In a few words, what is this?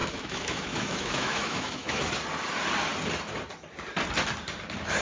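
plastic bag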